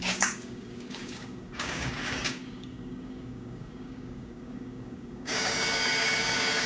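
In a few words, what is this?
bill acceptor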